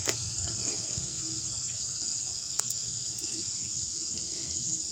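Steady, high-pitched chorus of crickets, with a faint low hum beneath and a few soft clicks.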